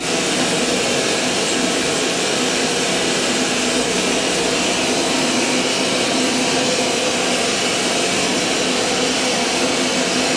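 A steady, even rushing noise with a faint low hum, from the soundtrack of a film played over the hall's speakers; it cuts in abruptly just after the start and fades out near the end.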